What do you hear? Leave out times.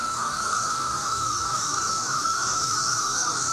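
Chorus of Brood X periodical cicadas.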